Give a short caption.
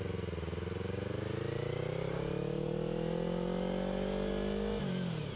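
Yamaha R3's parallel-twin engine pulling through the gears.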